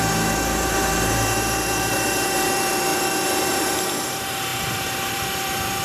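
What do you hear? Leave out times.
Drill-pipe OD grinding machine running with a steady, high whine made of several steady tones.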